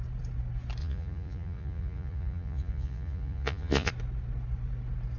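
Paper die-cut pieces being handled and pressed onto a card by hand: light rustles and faint clicks, with two sharper ticks about three and a half seconds in, over a steady low hum.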